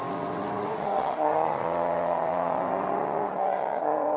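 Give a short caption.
A 2001 Corvette Z06's LS6 V8, with long-tube headers, an off-road X-pipe, test pipes in place of catalytic converters and a titanium axle-back, first runs as a steady low rumble held at about 3500 rpm.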